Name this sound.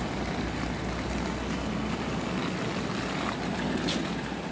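vehicle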